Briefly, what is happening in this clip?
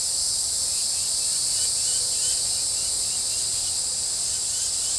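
Steady high-pitched buzzing chorus of insects in the woods, with a low hum beneath.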